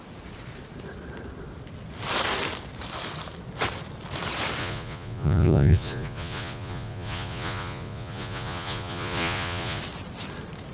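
Dry leaf mulch and compost rustling and crackling as hands rummage through a no-dig potato bed to pick out potatoes, in several irregular bursts with short pauses between.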